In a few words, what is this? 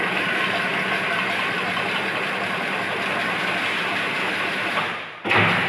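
fence machine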